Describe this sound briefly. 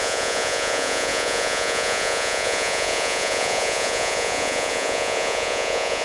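Hair dryer running steadily, an even loud rushing noise with no change in speed.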